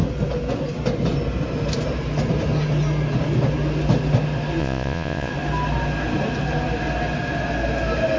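Taipei Metro C381 train heard from inside the car, slowing into a station: a steady running rumble and hum with a few sharp clicks from the wheels. Near the end a motor whine slides down in pitch as the train brakes.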